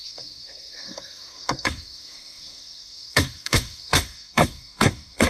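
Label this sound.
hammer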